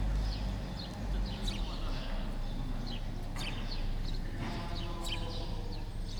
Rokku Buhagiar, Qrendi, waiting for the bus, ambience at noon
(SD702, DPA4060)
6 April 2017, ~12:00